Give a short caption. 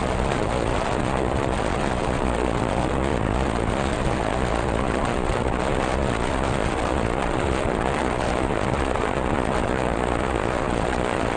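Electric passenger train running at speed, heard at an open window: a loud, steady rush of wind and wheel-on-rail noise, with no clear rhythm and no change in pitch or level.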